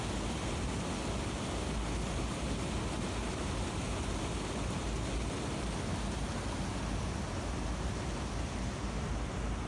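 Water rushing steadily through the sluice of an old timber dam.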